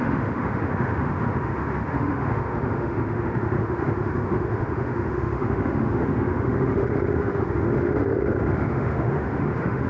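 Motorcycle engines of a slow-moving group ride, heard from a bike-mounted camera: a steady, muffled engine drone. About six and a half seconds in, one engine grows louder and climbs a little in pitch, then eases off.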